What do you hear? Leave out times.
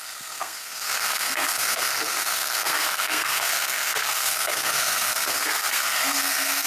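Sliced onions, green chillies and garlic sizzling in hot oil in a clay pot, stirred with a metal ladle that clicks and scrapes against the pot now and then; the onions are being sautéed until soft.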